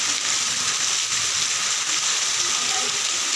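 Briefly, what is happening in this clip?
Heavy rain falling steadily on standing floodwater, a dense even hiss.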